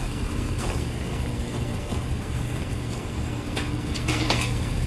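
Steady low hum of air-conditioner outdoor units running, with a few light knocks.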